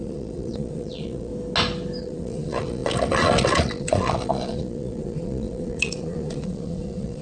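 Wooden spoon stirring and mashing cooked bottle gourd in a clay pot. A sharp knock comes about one and a half seconds in, then a couple of seconds of wet scraping and squishing, then a few lighter knocks of the spoon against the pot.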